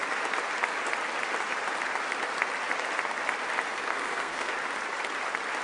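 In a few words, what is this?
applause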